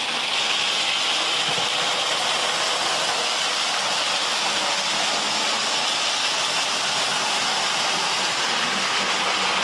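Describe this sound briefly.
Tinplate model trains running on metal three-rail track: a steady metallic rattle and whir of wheels and motors.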